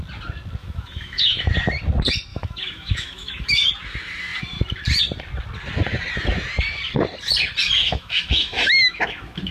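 Cockatiels in a wire cage chirping and squawking in short calls, with one short rising whistle about two-thirds of the way through. Scattered clicks and knocks sound throughout.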